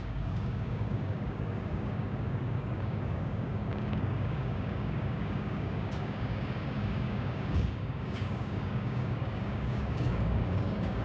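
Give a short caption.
MTR M-train heard from inside the carriage.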